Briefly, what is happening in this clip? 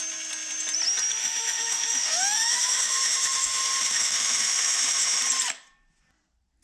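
Handheld power drill with a twist bit boring the brake-line hole into a titanium bike frame's head tube.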